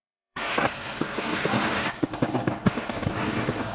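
A snowboard scraping loudly across packed snow, the hiss cutting off suddenly about two seconds in as the board leaves the snow, followed by irregular crackling clicks.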